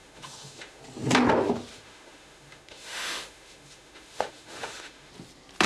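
Handling noises in a small room: a loud scrape about a second in, a soft hiss a little later, and two sharp knocks near the end.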